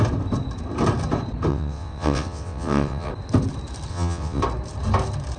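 Sheet-metal microwave outer cover being slid back onto the chassis and handled: a run of irregular metallic clicks, knocks and scrapes.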